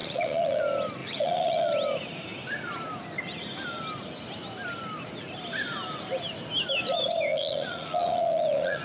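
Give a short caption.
Several forest birds calling.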